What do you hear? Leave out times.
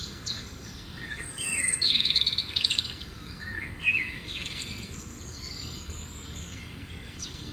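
Several birds chirping and twittering, with quick trills and short sliding whistled notes over a low steady background hiss.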